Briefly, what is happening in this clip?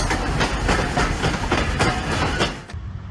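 Passenger railcars rolling past close by, their wheels clacking over rail joints in a rapid, irregular run of sharp clicks over a rumble.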